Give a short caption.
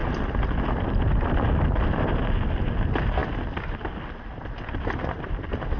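Mountain bike riding fast down a rocky dirt singletrack: tyres rolling and crunching over dirt and stones and the bike rattling over bumps, with wind rushing over the microphone.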